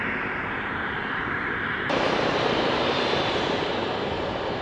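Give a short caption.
MQ-9 Reaper's turboprop engine and pusher propeller running.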